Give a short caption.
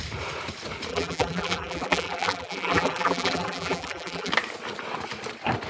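Mountain bike rolling down a rocky trail strewn with loose stones and dry leaves: tyres crunching over the rocks while the bike rattles and clatters at every bump.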